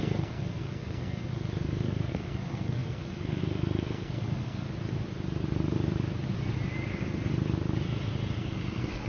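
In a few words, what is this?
cat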